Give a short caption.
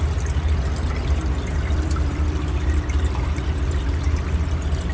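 Water steadily pouring and trickling into a garden pond, over a constant low rumble.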